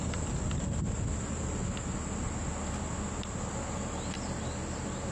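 Insects trilling steadily at a high pitch over a low steady rumble, with a brief low thump about half a second in.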